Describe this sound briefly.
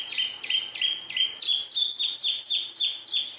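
A caged wambi, a small brown songbird, singing long rolling runs of quick, sharp repeated notes, phrase after phrase.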